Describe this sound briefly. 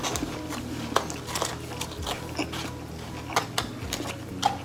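Close-miked chewing of crispy fried Wingstop chicken wings: faint, irregular crunches and small mouth clicks as the food is chewed with the mouth closed.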